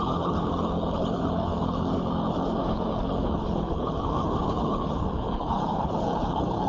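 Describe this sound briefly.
Go-kart engine running hard, heard from the driver's seat, its pitch rising and falling as the kart speeds up and slows through corners, with other karts running close by.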